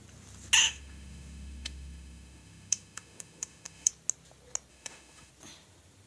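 A puppy gives one short, high yelp about half a second in, followed a couple of seconds later by a run of sharp clicks.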